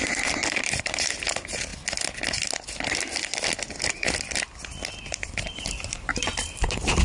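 Crinkling and tearing of a wet cat-food packet as the food is emptied into a bowl: irregular small rustles and clicks, with a low rumble near the end.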